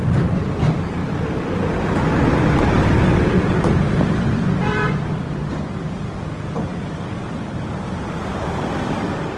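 Steady road traffic noise, with a vehicle horn giving a short toot about four and a half seconds in.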